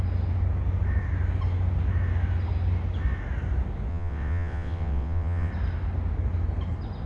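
A crow cawing five times, about a second apart, over a steady low rumble.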